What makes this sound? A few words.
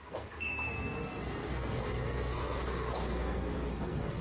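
truck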